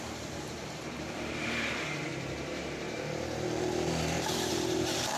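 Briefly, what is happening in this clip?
Cordless drill-driver running in about a dozen short bursts, grouped in clusters, as it drives screws, over a steady low engine-like hum.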